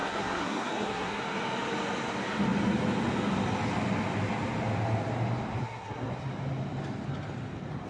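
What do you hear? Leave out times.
Berlin S-Bahn electric train running: a steady whine of several tones from its traction motors over wheel-on-rail rolling noise.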